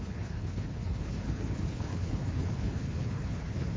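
Street traffic rumbling steadily, a loud low drone with no distinct passes or horn.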